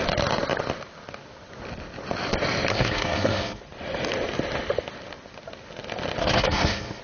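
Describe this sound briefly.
Underwater camera being pulled through murky water, its housing scraping and knocking.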